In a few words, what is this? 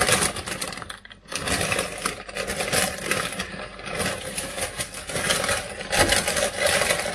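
chewing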